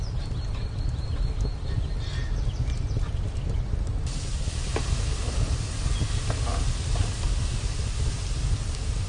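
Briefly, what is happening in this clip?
Diced tomatoes and chopped vegetables sizzling in hot oil in a metal pan over a wood fire, stirred with a spoon that clicks and scrapes against the pan now and then.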